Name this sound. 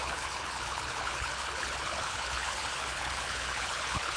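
creek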